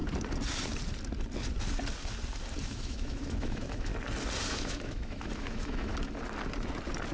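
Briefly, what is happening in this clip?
Giant Trance 29 mountain bike riding fast over dirt singletrack: knobby tyres rolling over the trail under a low rumble, with steady rattles and knocks from the bike.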